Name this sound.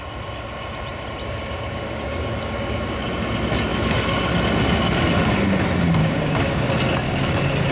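diesel locomotive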